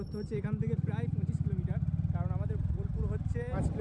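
Motorcycle engine running under way, a steady low rumble of rapid, even firing pulses, with a voice talking over it.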